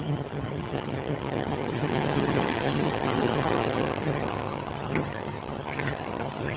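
Sea waves washing over and breaking against shoreline rocks, with wind buffeting the microphone. A few light clicks come near the end.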